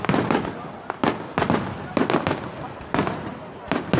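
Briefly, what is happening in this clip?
Fireworks display: aerial shells bursting overhead in quick succession, more than a dozen sharp bangs at uneven intervals, some in rapid clusters of two or three.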